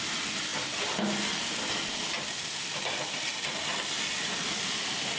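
Hamburger patties sizzling on a hot grill over open flames: a steady hiss, with one faint click about a second in.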